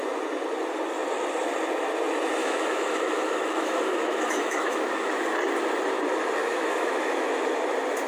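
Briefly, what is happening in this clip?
Diesel engine of a Volvo crawler excavator running steadily under load as it swings a bucket of soil over a dump truck.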